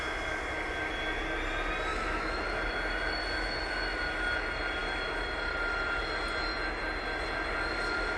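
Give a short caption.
Diesel-electric locomotives idling with a steady engine drone.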